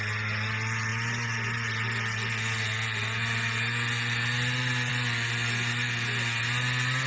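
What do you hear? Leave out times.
Two-stroke chainsaw running with its bar cutting into ice.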